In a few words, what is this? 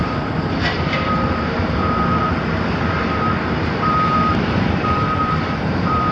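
reversing alarm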